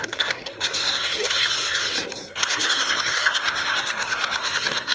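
Electric motor and drivetrain of a 1/10-scale RC crawler truck whining under load as it climbs over rocks. The pitch wavers with the throttle, and it cuts out briefly about halfway through before picking up again.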